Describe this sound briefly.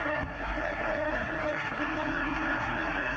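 RC speedboat's motor running at a steady high pitch with water rushing and spraying past the hull, heard from a camera on its deck. The hull slaps the chop several times.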